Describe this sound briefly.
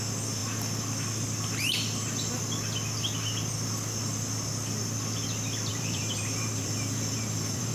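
Swamp ambience: a steady high-pitched insect chorus over a low steady hum, with a few short, sharp bird calls.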